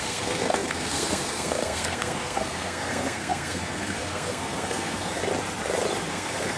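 Young raccoon making soft, purr-like churring sounds, repeated about once a second, while held and petted: the sound of a content raccoon.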